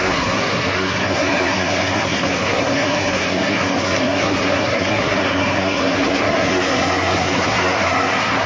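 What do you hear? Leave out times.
Rice combine harvester running, its engine and harvesting machinery making a loud, steady drone with a low hum underneath.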